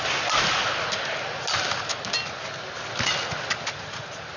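Badminton rally: rackets striking the shuttlecock, three sharp smacks about a second and a half apart.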